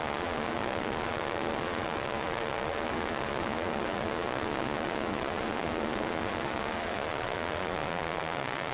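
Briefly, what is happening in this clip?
Engine of a radio-controlled aerobatic model plane, heard from a camera on the plane itself under heavy wind rush.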